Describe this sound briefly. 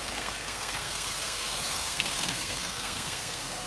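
Garden hose spraying water through an air-conditioner condenser's coil fins, a steady hiss and patter of water rinsing out the coil cleaner and grime.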